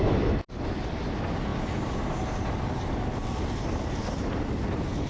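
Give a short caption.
Diesel-hauled passenger train running along the track, with a steady rumble of the coach on the rails.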